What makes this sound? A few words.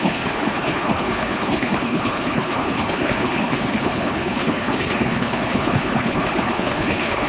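cane train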